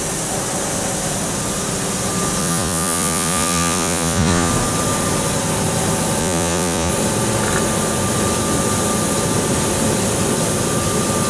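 2007 Hurco VM1 vertical machining center running a program: a steady machine hum with a thin steady whine, from the spindle turning at 1200 rpm and the axis drives. A single thump comes about four seconds in.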